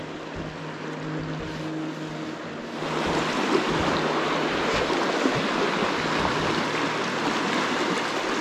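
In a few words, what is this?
river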